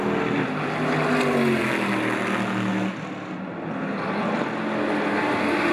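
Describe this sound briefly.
Race car engines on the track at speed, several overlapping, their pitch repeatedly rising and falling through gear changes and passes.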